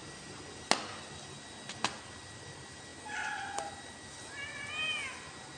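Two sharp clicks about a second apart, then a kitten mewing twice: a short, fairly flat mew, then one that rises and falls in pitch.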